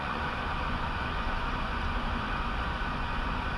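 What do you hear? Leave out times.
Light aircraft's piston engine and propeller droning steadily in cruise, heard from inside the cockpit along with the rush of air.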